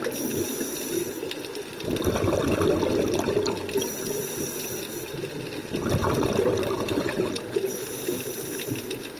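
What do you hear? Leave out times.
Scuba diver's breathing through a regulator, heard underwater: a faint hiss on each inhale.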